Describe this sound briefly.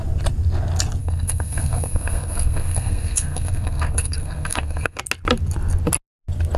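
Close-miked chewing and mouth sounds of someone eating jjimdak, Korean braised chicken with glass noodles.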